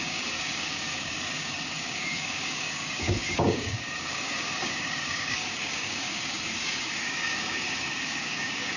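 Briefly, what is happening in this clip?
Large vertical band sawmill running and cutting lengthwise through a log, a steady high hiss of the blade in the wood over the machine's drone.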